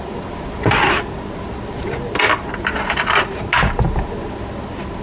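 A short rustle, then a handful of sharp clicks and taps of small metal parts: side plate screws being picked out of a parts container.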